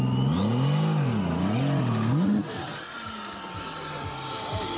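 Modified off-road truck's engine revving hard twice under load as it climbs a steep mud bank, with a high whistle rising alongside the first rev. About two and a half seconds in, the revs drop abruptly to a lower, steady run.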